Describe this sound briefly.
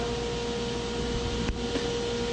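Table saw running with its dust collection, a steady whine over a rush of air, while a sheet of plywood is ripped.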